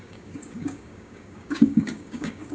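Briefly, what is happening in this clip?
Irregular soft thumps, scratches and clicks of cats' paws and claws on a carpet-covered cat tree as a kitten scrambles about its cubby and step.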